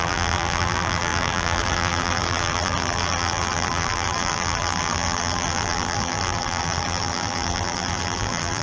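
DAF CF 85.360 mixer truck's diesel engine, a PACCAR MX straight-six, idling steadily, with a faint high whine running through the engine noise.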